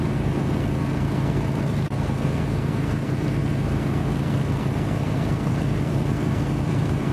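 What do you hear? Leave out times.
An engine running steadily at a constant speed, with an even low throb and no change in pitch.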